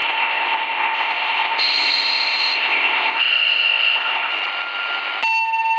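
Portable shortwave radio receiver tuned around 2130 kHz, the railway radio band, giving steady hiss with faint whistling tones that change pitch as it is stepped a few kilohertz up and down. Near the end a loud steady beep tone with overtones comes in for about a second and the hiss drops under it.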